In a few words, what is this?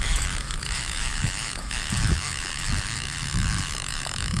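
fishing reel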